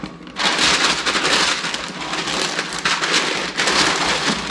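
Parchment paper crinkling and crackling as it is folded and pressed tightly around a brisket, starting after a brief lull about half a second in.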